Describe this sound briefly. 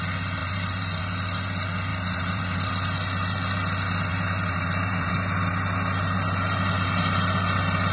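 Allis-Chalmers 185 diesel tractor engine running steadily while pulling a hay crimper.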